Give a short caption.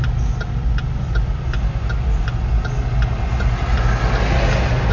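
Hooves of several horses clip-clopping on an asphalt street as the riders walk.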